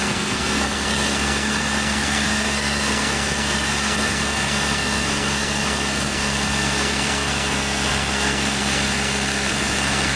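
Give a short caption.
BMW R1200ST motorcycle's boxer-twin engine running at road speed, with wind rush.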